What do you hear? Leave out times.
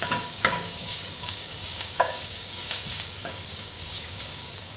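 Chopped asparagus sizzling in butter in a frying pan while it is stirred with a spatula, with scattered light knocks and scrapes of the spatula against the pan.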